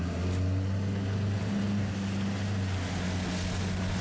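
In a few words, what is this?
motorboat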